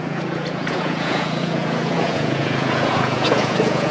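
A steady low motor-like hum under a broad hiss of background noise, with a few faint short clicks.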